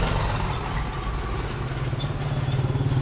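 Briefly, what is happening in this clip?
Sewing machine stitching a seam in garment fabric.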